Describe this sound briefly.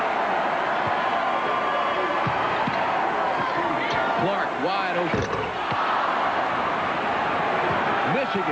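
Basketball arena crowd noise during live play: a steady din of many voices.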